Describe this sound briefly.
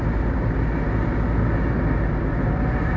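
Mercedes-Benz W124 car on the move: steady engine and tyre noise.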